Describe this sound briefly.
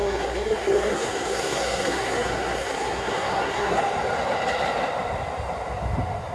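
JR 205-series electric train pulling out of a station and gathering speed, its motors giving a whine that climbs slowly in pitch, with thuds of the wheels over rail joints.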